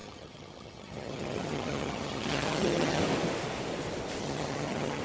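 Rushing noise of ocean waves, swelling to a peak about three seconds in and then easing off.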